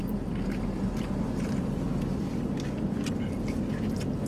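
Steady low rumble of a car driving slowly, heard from inside the cabin, with a few faint clicks over it.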